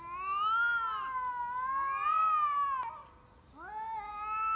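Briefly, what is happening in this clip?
Two domestic cats yowling at each other face to face in a threat standoff: long drawn-out wailing calls that rise and fall in pitch, coming in several long bouts, with the two voices overlapping at times.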